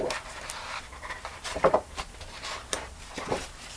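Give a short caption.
Sheets of a scrapbooking paper pad being turned and handled: faint paper rustles and soft taps, with a few slightly louder rustles.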